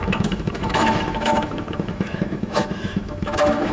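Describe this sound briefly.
Bass flute played with extended techniques: sparse, irregular short percussive attacks and breathy sounds, with a few brief pitched notes.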